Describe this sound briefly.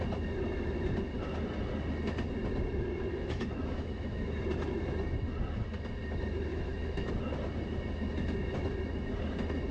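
Railroad motorcar running along the track: a steady engine and wheel drone with a high, steady ringing over it and scattered clicks as the wheels cross rail joints.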